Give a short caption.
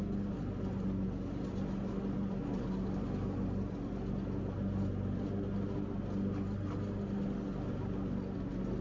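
Cub Cadet zero-turn mower engine running at a steady speed, a constant even-pitched hum.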